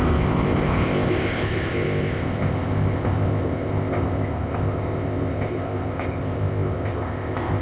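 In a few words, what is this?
freight train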